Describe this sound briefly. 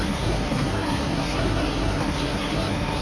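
John Deere 5305 tractor engine running under load as it drives a PTO-powered Lemken Spinel 250 flail mulcher through rice straw.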